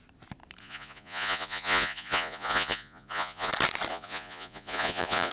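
Foil wrapper of an Upper Deck hockey card pack being torn open and crinkled by hand, in three bursts of rustling from about half a second in until shortly before the end.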